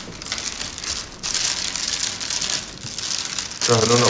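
Mahjong tiles being shuffled by hand on a tabletop: a continuous clatter of many small tile clicks. A man's voice begins at the very end.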